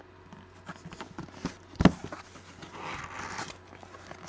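Cardboard shipping box being opened by hand: a sharp knock about two seconds in, then a short stretch of cardboard flaps scraping and rustling, with small clicks and taps throughout.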